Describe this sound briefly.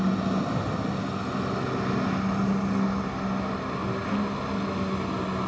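Personal watercraft engine running hard to pump water up the hose to a water-powered jetpack, a loud steady engine tone over the rush of the jetpack's water jets.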